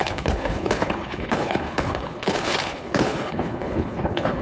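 Fireworks going off in quick succession: an irregular run of sharp bangs and crackling pops, with a few louder bursts among them.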